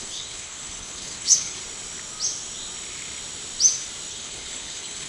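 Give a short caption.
A steady, high-pitched insect drone runs throughout.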